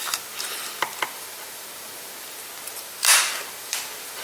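Small metal clicks as a safety pin is pushed into the pad-retaining screw of a SRAM Red hydraulic disc brake caliper, with one sharp snap about three seconds in as it seats.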